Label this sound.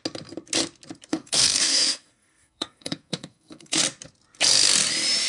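impact wrench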